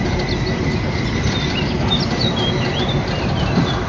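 Small birds chirping and singing in short rising and falling whistles, over a steady low rumble.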